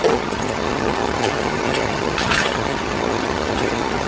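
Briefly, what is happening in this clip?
A handful of sharp clicks and clinks of hand tools and small metal parts as a Stihl BG86 leaf blower is taken apart by hand.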